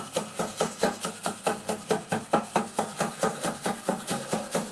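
Steady, rapid chopping with a Chinese cleaver on a chopping board, about five strokes a second.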